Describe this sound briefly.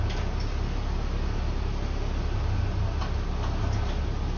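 Diesel railcar running along the line, heard from inside: a steady low engine and running rumble with occasional sharp clicks and knocks from the car and wheels.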